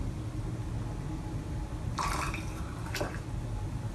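Mostly quiet room tone. About two seconds in there is a brief soft brushing sound, and a second later a light click, as a small glass teacup holding water is moved and set down on the counter.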